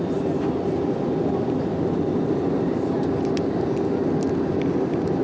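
Steady cabin noise of a jet airliner in flight, engine and airflow heard from a window seat, with a few faint clicks in the second half.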